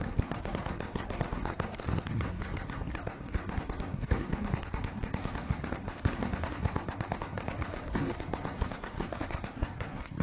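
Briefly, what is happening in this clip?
Ground-level firework battery in the Bolognese style (batteria alla bolognese) firing a long, dense run of rapid firecracker cracks, like machine-gun fire.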